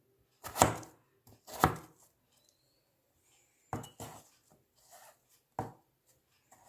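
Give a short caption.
Stainless steel cleaver chopping through potato onto a plastic cutting board.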